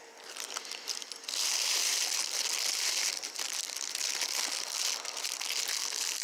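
Rustling, crinkling noise close to the microphone, starting about one and a half seconds in with two loud hissy surges a second apart, then going on more softly.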